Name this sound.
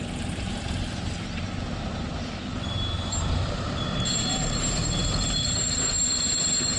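fishing reel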